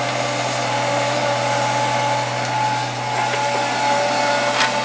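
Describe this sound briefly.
Doosan wheeled excavator running steadily as it digs, a constant engine hum with a higher steady whine over it, broken by several sharp clunks of the bucket working the soil.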